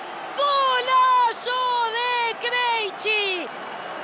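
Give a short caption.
A Spanish-language football commentator's drawn-out goal call.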